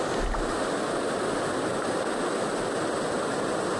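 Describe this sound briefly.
Shallow, rocky river rushing steadily over stony riffles.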